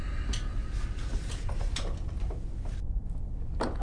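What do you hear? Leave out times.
Kitchen handling sounds: a handful of sharp knocks and clacks of things being moved and set down on a counter.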